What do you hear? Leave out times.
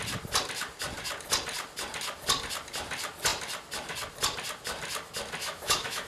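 Vintage Lister stationary engine running on its own.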